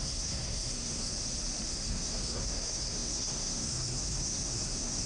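Insects droning steadily and high-pitched in the trees, a continuous summer chorus of cicadas.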